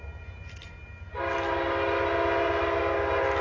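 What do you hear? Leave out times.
Amtrak P42DC diesel locomotive sounding its multi-chime air horn in seven loud blasts, long and short in turn.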